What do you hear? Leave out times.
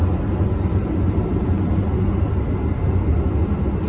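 Cabin noise of a KTM Skypark Link electric commuter train running.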